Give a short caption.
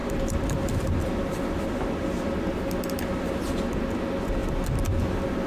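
Typing on a computer keyboard: scattered key clicks in short runs with pauses between, over a faint steady hum.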